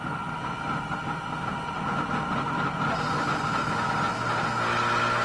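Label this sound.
CNC mill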